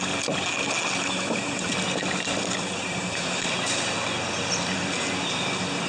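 Kayak paddling: paddle blades dipping and splashing in lake water, with a few short knocks scattered through, over a steady low hum.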